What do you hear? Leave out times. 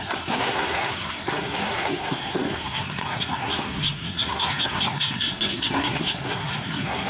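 Shallow, muddy paddy water splashing and sloshing in irregular bursts as two people scoop and throw it by hand.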